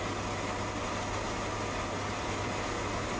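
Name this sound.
background noise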